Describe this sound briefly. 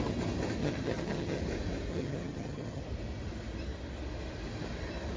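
Freight cars of a long mixed freight train rolling past at a grade crossing: a steady rumble of wheels on rail with rhythmic clickety-clack.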